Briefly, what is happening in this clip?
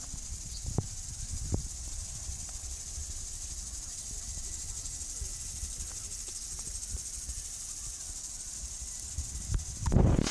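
Steady hiss of lawn sprinklers spraying water over grass and flower beds, over a low uneven rumble.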